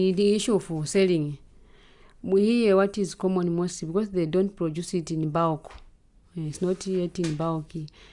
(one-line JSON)
{"title": "office Community Development, Sinazongwe, Zambia - women this side and that side...", "date": "2016-08-17 10:55:00", "description": "...we are at the at the Civic Centre of Sinazongwe, \"the Boma\", talking to Mary Mwakoi and Victoria Citalu from the Department of Community Development… this clip is from the end of a longer conversation about women clubs and their activities in the area…. here, we are getting to talk about the limits of such activities and how contacts and exchange among the women across the waters, that is from Binga and from Sinazongwe might improve the lives of women on both sides of the Zambezi...\nmore from this interview:", "latitude": "-17.26", "longitude": "27.46", "altitude": "506", "timezone": "GMT+1"}